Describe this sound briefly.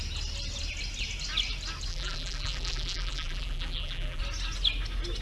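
Small songbirds chirping and trilling, several birds overlapping with short sharp calls and fast rattling trills.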